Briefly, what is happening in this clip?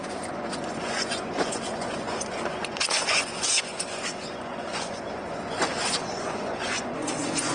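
Scattered clicks, knocks and scrapes of snow crabs and polystyrene fish boxes being handled and stacked, over a steady machine hum.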